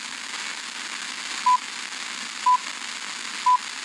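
BBC Radio 4's Greenwich Time Signal: three short pips a second apart on one high tone, counting down to the top of the hour. They are heard through steady hiss from a weak, long-distance FM reception of the 93.5 MHz signal.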